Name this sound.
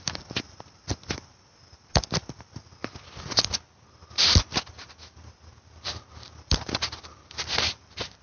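handling noise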